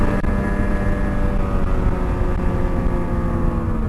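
Snowmobile engine running at speed on the trail, its pitch slowly easing down as the throttle comes back a little, over a steady low rumble of the machine and track.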